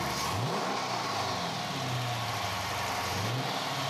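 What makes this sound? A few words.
car engine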